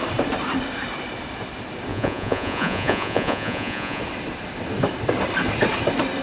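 A train running past on the track, its wheels giving an irregular clatter of knocks and clicks over a steady rumble.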